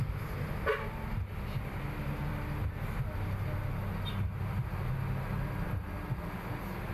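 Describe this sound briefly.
A moving road vehicle heard from inside its cabin: a steady low engine drone and road rumble.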